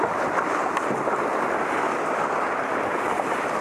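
Whitewater of a river rapid rushing steadily around a racing kayak, with a few light splashes from paddle strokes.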